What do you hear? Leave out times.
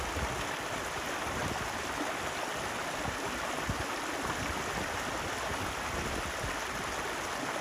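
Steady rushing water, an even hiss with no change in level.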